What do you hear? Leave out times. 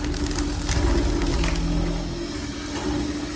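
ROLL-STRIPPER RO-2 floor stripper running with a steady motor hum as its blade peels elastically glued three-layer parquet off the screed.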